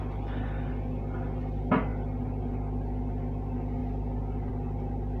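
Steady low mechanical hum of a running motor, with one sharp knock about one and a half seconds in.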